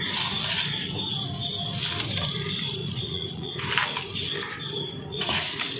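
A hand squeezing and kneading a moist mixture of shredded cooked chicken, gram flour and chopped onion in a steel bowl, making soft wet squishing sounds, with one sharper tap about three and a half seconds in.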